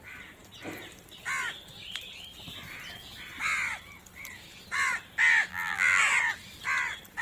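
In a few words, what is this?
crow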